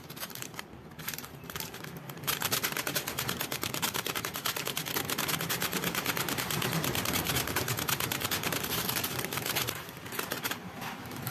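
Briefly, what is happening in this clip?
A wooden stick pounding a packet of Oreo biscuits on a stone counter in rapid repeated strikes, crushing the biscuits inside the plastic wrapper.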